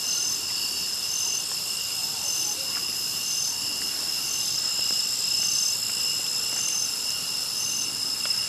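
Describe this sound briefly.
Night insects trilling steadily.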